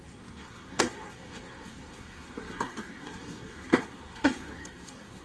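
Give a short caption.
Open-air arena ambience: a steady low hum with faint distant voices and a few sharp clicks.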